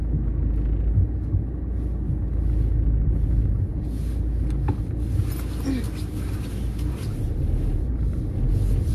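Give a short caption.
Car driving slowly on snowy roads, heard from inside the cabin: a steady low rumble of engine and road noise.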